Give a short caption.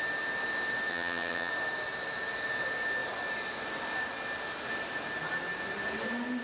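Osaka subway train noise at the platform: a steady rumble and hiss with a thin constant high whine.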